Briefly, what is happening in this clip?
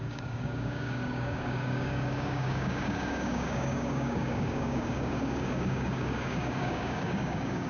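SA136 diesel multiple unit passing close by: its diesel engine drones steadily while a transmission whine slowly rises in pitch and the wheels rumble over the rails and points.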